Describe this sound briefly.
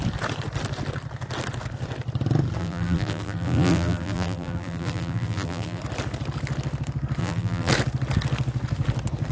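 Motorcycle engine running at low revs, its exhaust pulsing rapidly and evenly.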